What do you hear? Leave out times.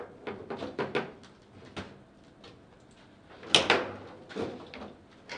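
A foosball table in play: irregular sharp clacks and knocks of the ball striking the plastic players and table walls and of the rods being jerked and spun.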